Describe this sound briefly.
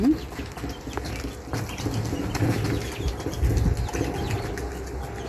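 Hands pressing and patting soft dough flat on an oiled metal baking tray, soft low thuds and rustling.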